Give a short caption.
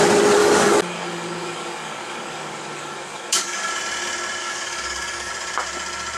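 Wood lathe turning a hard oak pot-call blank while a turning tool hollows out its inside.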